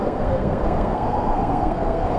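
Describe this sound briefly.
Wind blowing, a steady whoosh whose hollow tone slowly rises and falls in pitch.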